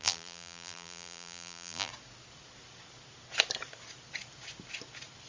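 A few faint clicks and taps from a plastic glue bottle and paper being handled on a tabletop. There is a sharp click just after the start, a softer one about two seconds in, and a small cluster of light ticks about halfway through.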